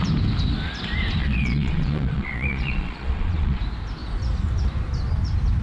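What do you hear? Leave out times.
Wind rumbling on the microphone, with small birds chirping.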